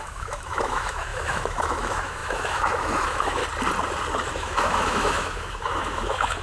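River water sloshing and splashing irregularly as people wade through it pushing hand nets on poles, with a steady low rumble underneath.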